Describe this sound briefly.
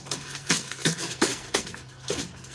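A dog crunching dry kibble from a stainless steel bowl, with a chicken pecking at the same bowl: quick, irregular clicks and clinks of food and beaks against the metal.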